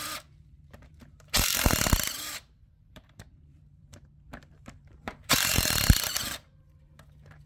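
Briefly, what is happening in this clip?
Cordless impact wrench zipping cylinder head bolts out of a flathead V8.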